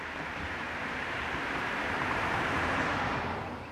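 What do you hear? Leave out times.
A motor vehicle driving past.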